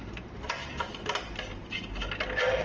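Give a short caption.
Scattered sharp clicks, scrapes and light metallic taps of a small screwdriver tip prying at the plastic electrical connector on a car horn, with a few short bursts of rattling handling.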